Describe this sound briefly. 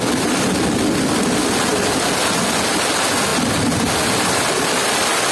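Heavy rain falling steadily on a tarp shelter overhead, a dense, unbroken hiss with no letup.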